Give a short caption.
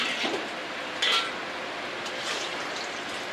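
Hot carbon-steel wok on a gas wok burner, with the burner's steady rush throughout.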